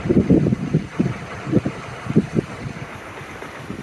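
Wind buffeting an outdoor camera microphone: a steady rushing hiss with irregular low thumps in the first couple of seconds, easing off afterwards.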